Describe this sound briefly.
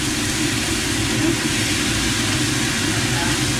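Food sizzling steadily as it is stir-fried in a hot pan.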